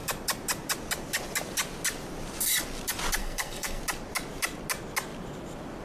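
Mouse-like squeaks made as a lure call for a fox: a rapid series of short, sharp squeaks, about four a second, with one longer hissing squeal about two and a half seconds in, stopping near the end.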